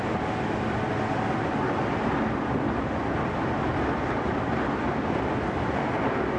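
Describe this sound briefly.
Toei 10-300 series subway train heard from inside the car, running steadily through the tunnel with a dense, even rumble of wheels on track.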